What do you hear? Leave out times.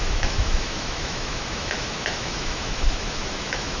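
Light, irregular ticks of a stylus tip tapping a tablet screen while words are handwritten, a handful of short clicks spread unevenly over a faint background.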